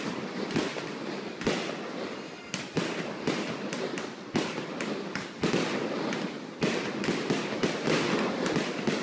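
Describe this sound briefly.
Fireworks display.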